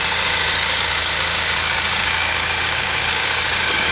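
2017 Honda Civic Si's 1.5-litre turbocharged direct-injection four-cylinder engine idling steadily, heard close up in the open engine bay.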